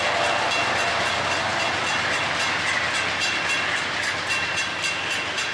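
Double-stack container well cars of a freight train rolling past at speed: a steady rush of wheels on rail with rapid, regular clicking over the rail joints.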